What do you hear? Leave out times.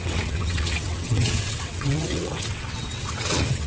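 Water trickling and splashing over a steady low hum.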